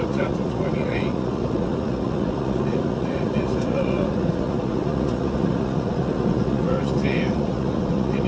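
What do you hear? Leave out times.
Steady road and engine noise inside a moving car, heard from the cabin, with faint voice-like sounds now and then.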